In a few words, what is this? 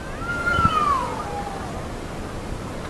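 animal call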